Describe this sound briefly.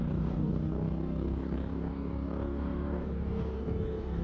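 Triumph Speed Twin 1200's parallel-twin engine running under way, its pitch climbing and falling with throttle and gear changes.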